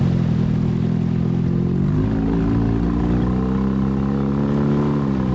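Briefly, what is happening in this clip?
An engine running, its pitch rising and falling several times as the throttle changes.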